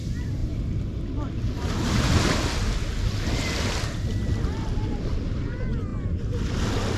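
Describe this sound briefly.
Small waves washing onto a sandy beach, swelling and fading in slow surges, with faint distant voices over them.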